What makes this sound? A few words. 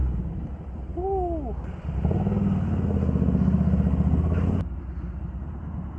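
motorcycle engine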